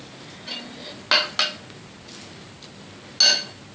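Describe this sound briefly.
A few light clinks of dishware.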